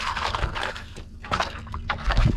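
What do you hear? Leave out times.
Sea water splashing and trickling in quick, irregular spurts as a hand is jiggled in the water beside the boat.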